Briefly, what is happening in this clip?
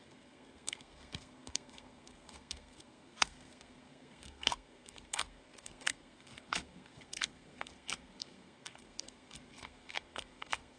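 Homemade borax slime pressed and poked with the fingers, giving sharp sticky clicks and pops.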